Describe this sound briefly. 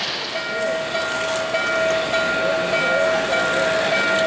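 O-gauge model train rolling along three-rail track over a steady din.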